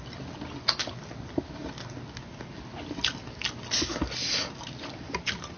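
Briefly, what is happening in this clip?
Two people eating soft-braised chicken feet adobo by hand, close to the microphone: wet chewing and mouth sounds.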